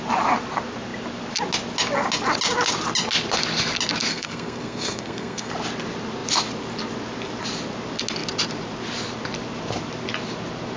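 A plush squeaky toy being chewed by Yorkshire terriers at play, giving a run of short sharp squeaks. The squeaks are densest from about one to four seconds in, with a single squeak a couple of seconds later and a quick pair near the end.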